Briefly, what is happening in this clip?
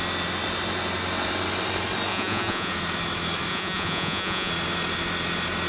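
Motorcycle riding at a steady speed: an even engine hum under a steady rush of wind and road noise.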